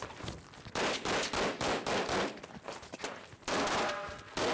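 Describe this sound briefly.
Rapid gunfire from a compensated SVI 9mm Major race pistol, the shots coming mostly in quick pairs, two per target.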